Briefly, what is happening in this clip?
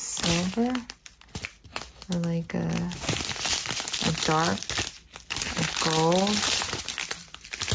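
Clear plastic zip-lock bags of diamond-painting rhinestones crinkling and rustling as they are handled and turned over.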